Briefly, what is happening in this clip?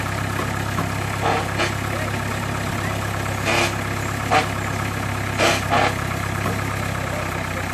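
Off-road Jeep engine running steadily at low revs, with a few short knocks, while the rig sits in a river crossing.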